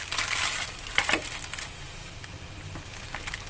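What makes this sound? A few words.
rustling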